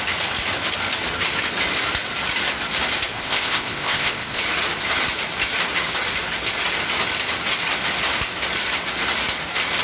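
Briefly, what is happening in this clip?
Power loom running at speed: a loud, steady, rapid mechanical clatter of the loom's repeated weaving strokes.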